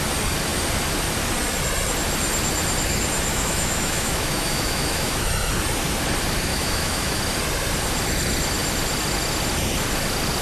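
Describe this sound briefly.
Steady pink-noise hiss, even from low to high pitches without a break.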